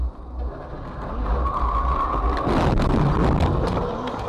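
Car crash heard from inside the dashcam car: steady road and engine rumble, a held high tone starting under two seconds in, then loud crashing and clattering from about three seconds in.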